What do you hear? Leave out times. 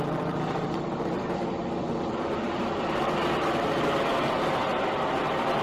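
Propeller-driven warplane engines droning loudly, their pitch sweeping up and down again and again.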